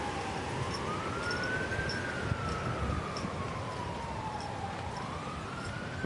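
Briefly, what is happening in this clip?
A siren wailing.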